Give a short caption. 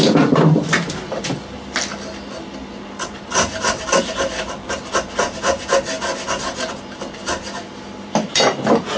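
Steel flat file scraping back and forth across a wooden part clamped in a bench vise.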